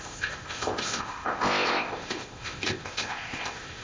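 Handling sounds of a bag or case and nearby objects: several short clicks and knocks, with a longer sliding or scraping sound about one and a half seconds in.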